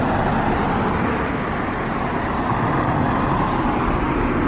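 Road traffic: cars driving past on a village road, a steady rush of tyres and engines that swells and eases slightly.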